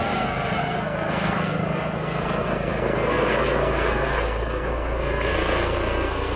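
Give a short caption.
Turbine helicopters flying past: engine whine and rotor noise, the pitch slowly bending up and down as they pass.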